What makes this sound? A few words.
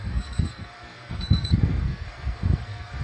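alarm keypad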